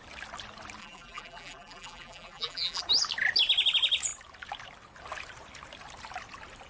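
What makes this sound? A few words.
nightingale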